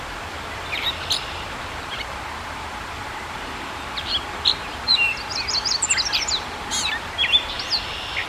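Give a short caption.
Steady rush of flowing river water.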